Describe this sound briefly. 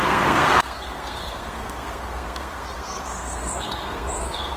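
Outdoor ambience.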